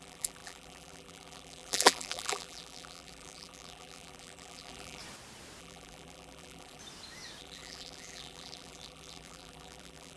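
A quiet outdoor background with a short cluster of sharp clicks or knocks about two seconds in. Faint high bird chirps come in the second half, including three short rise-and-fall notes near the end.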